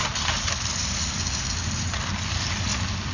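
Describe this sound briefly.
Chicken searing in a cast iron skillet over a wood fire: a steady sizzle with a few small pops and crackles.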